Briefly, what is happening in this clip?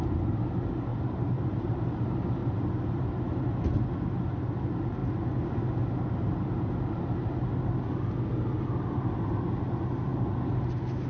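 Car driving at road speed, heard from inside the cabin: a steady low drone of engine and tyres on the road.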